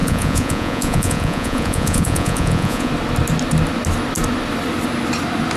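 Typing on a computer keyboard: irregular, scattered key clicks.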